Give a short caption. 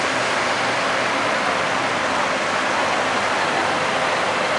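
Scania K410 coach's diesel engine running as the bus drives past and pulls away, heard as a steady, even vehicle noise.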